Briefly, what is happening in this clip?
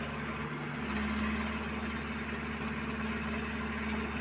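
Hitachi Zaxis 75US compact excavator's diesel engine running steadily as the boom is raised and the upper body swings. Its low hum dips briefly a few times.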